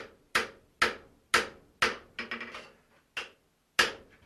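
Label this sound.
hammer on anvil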